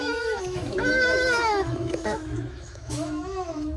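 Bamboo rats giving whining, moaning calls: three calls, with the middle one longest and wavering in pitch.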